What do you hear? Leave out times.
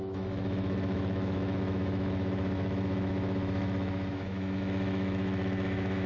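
Engine of a Rans Coyote ultralight aircraft running steadily in flight, heard loud from on board.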